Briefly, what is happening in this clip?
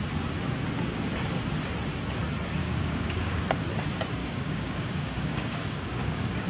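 Steady outdoor background rumble.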